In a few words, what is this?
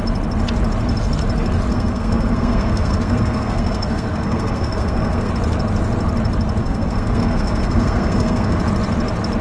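wind noise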